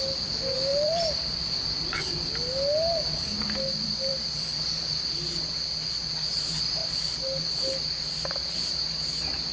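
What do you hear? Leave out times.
Steady, high-pitched drone of a forest insect chorus, crickets or cicadas.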